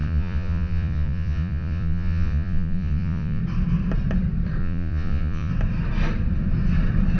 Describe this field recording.
contact mick'ed fence of fallow-deers park